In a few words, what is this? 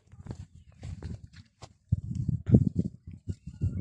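rustling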